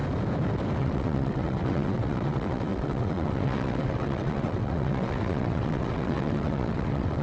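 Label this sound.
wind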